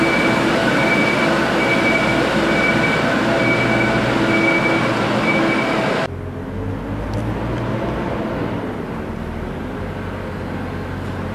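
Heavy mining machinery running in an underground rock salt mine tunnel: a dense, steady mechanical din with a high tone pulsing on and off. About six seconds in it cuts abruptly to a duller low rumble.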